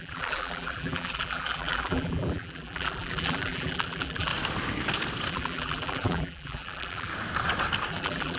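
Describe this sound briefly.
Santa Cruz V10 downhill mountain bike ridden fast down a dirt trail: steady wind rush on the microphone over the noise of tyres on dirt.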